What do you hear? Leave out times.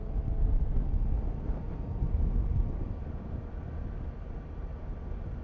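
Motorcycle riding along with heavy wind rush on the microphone over a steady engine hum.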